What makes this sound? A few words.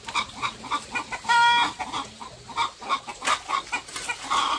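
chicken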